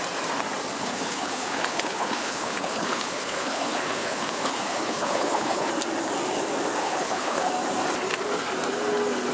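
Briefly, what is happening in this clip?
Steady hiss of a handheld butane blowtorch flaming shrimp and beef skewers on a sizzling flat griddle, with faint voices in the background.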